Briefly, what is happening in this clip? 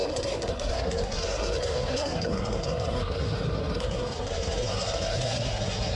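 A motor running steadily at speed: a wavering whine over a low rumble, starting and stopping abruptly.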